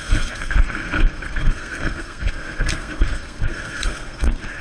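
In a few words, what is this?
footsteps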